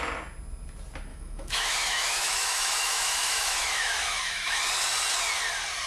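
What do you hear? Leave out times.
Huspanda HBD 2801 corded rotary hammer drill running free with no load, fitted with a drill chuck.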